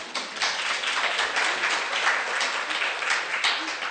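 Audience applauding, many hands clapping together. It starts at once and dies away near the end.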